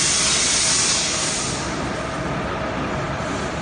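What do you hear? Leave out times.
Steel cattle crush being worked by hand.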